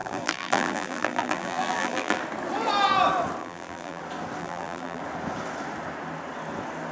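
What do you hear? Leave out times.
Skateboard wheels rolling on an asphalt road.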